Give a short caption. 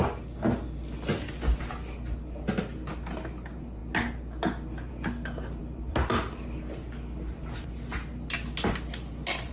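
Scattered clicks and knocks of tableware being set down on a stone countertop: a glass, a plate with a stuffed pepper, a plastic sippy cup lid pressed on and a plastic fork.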